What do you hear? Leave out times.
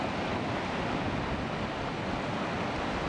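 Steady surf washing on a sandy beach, mixed with wind buffeting the microphone.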